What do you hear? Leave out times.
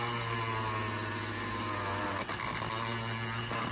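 Dremel rotary tool running steadily with a constant motor whine, its bit held against the back side of a plastic model car body to melt a hole through.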